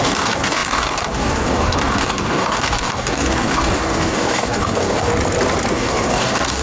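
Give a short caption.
Bicycle rolling over cobblestones: a continuous dense rattling clatter of tyres and frame.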